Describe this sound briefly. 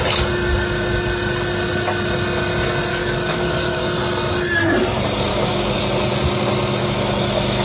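Interlocking block-making machine's motor running with a steady hum.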